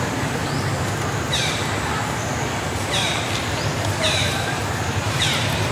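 A series of short, high-pitched animal calls, each falling in pitch, repeated about every second to second and a half over a steady low hum.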